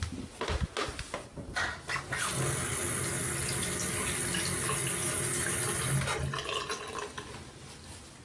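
Water running steadily for about four seconds, starting and stopping abruptly, after a few sharp knocks.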